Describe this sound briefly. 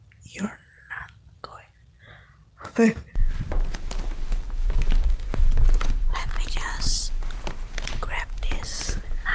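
A flat's front door being worked from outside.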